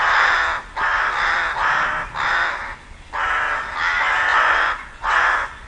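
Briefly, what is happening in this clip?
A flock of rooks cawing.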